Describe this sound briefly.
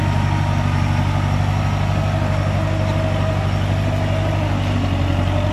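Kubota DC70 combine harvester's diesel engine running steadily, with a fainter higher whine that drifts up and down in pitch.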